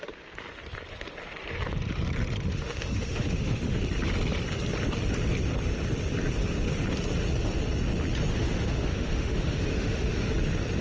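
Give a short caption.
A mountain bike riding over a gravel and rocky dirt track: steady rumble of the tyres and wind on the microphone, with frequent small knocks and rattles from the bike.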